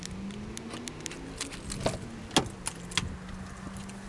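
Keys jangling and several sharp clicks as a key fob unlocks a 2008 Cadillac STS's door locks and a rear door is opened, over a steady low hum.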